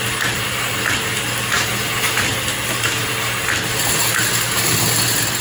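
Epson P405 DTF printer printing onto film: sharp clicks about every two-thirds of a second as the print-head carriage shuttles back and forth, over a low steady hum.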